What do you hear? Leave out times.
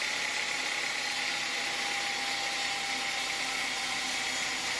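Sawmill band saw cutting a teak log, a steady whine and hiss of the blade running through the wood.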